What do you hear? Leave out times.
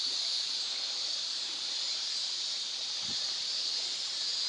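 Small ripples of lake water lapping against the tube of an inflatable packraft, over a steady high hiss.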